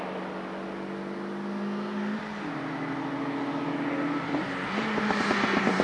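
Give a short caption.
Race car engines revving hard and dropping back through gear changes as cars lap the circuit, several heard at once.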